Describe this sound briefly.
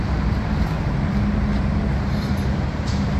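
Steady rumble of motor vehicles.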